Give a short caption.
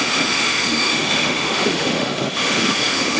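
Freight train's loaded covered hopper wagons rolling through a curve: a steady rolling noise of steel wheels on rails, with several high squealing tones held throughout from the wheels grinding against the rails. The heavy wheel-on-rail friction is the sign that the wagons are loaded.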